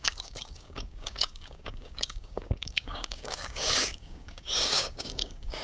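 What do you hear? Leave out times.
Close-miked chewing and biting of braised octopus: wet smacks and crunchy clicks throughout.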